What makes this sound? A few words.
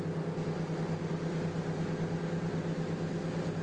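boat engine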